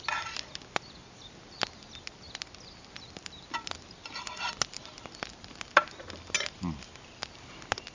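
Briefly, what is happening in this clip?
Birds singing in the woods, a wavering high chatter with a few louder chirps, over scattered sharp clicks and crackles.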